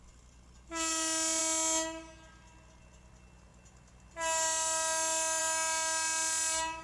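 Horn of a yellow self-propelled rail car sounding for a grade crossing on one steady note: a blast of about a second, then a longer blast of well over two seconds, the short-then-long close of the crossing signal.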